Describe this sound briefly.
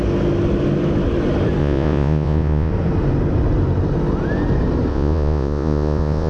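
Funfair ride in motion heard from on board: a loud, steady rumble.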